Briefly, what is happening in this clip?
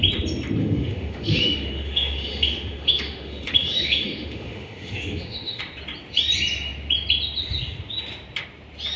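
Gloster canary nestlings begging with rapid, high, short chirps that go on throughout while they are hand-fed through a feeding tube. A few dull knocks come in between.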